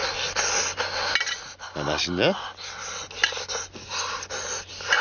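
Ramyeon noodles slurped with chopsticks from a small metal pot, the chopsticks clinking against the pot between slurps. A brief rising voice-like sound comes about one and a half seconds in.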